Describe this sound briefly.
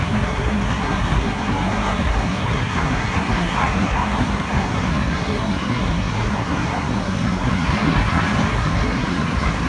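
Shinkansen bullet train running at about 300 km/h, heard inside the car: a steady, loud rumble of running noise that holds level throughout.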